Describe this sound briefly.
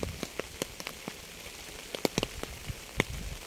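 Rain falling, with a steady hiss and individual drops ticking sharply and irregularly on a hard surface. A few short low thumps come in among them.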